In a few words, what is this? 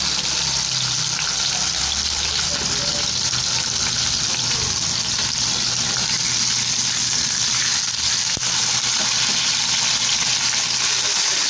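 frying meat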